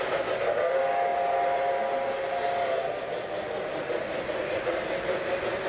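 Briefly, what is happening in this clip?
Model steam locomotive's sound system blowing a whistle.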